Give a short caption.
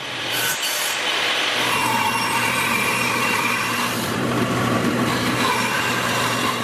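Glued-up plywood brackets being trimmed flush on shop machines in turn.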